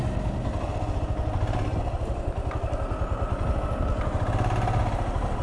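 Motorcycle engine running steadily as the bike is ridden, a rapid, even pulse.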